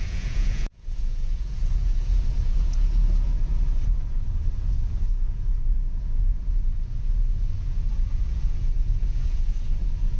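Car driving, a steady low rumble of engine and road noise, with a brief drop-out about a second in.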